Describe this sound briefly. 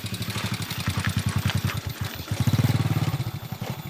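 Small motorcycle engine running with a fast, even putter.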